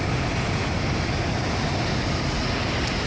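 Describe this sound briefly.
Steady city street ambience: an even, low rumble of traffic with no distinct events.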